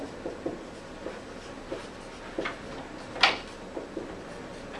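Dry-erase marker writing on a whiteboard: short, soft scratching strokes and taps, with one louder stroke about three and a half seconds in.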